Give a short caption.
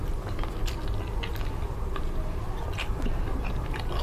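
Close-miked mouth sounds of a person chewing mouthfuls of rice and soy-sauce mackerel tuna (ikan tongkol kecap) eaten by hand, with many small clicks and occasional crunches throughout.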